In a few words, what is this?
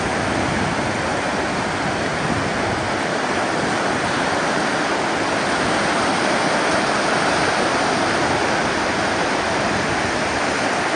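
ocean surf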